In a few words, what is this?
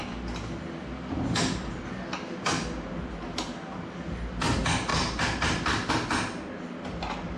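shock collar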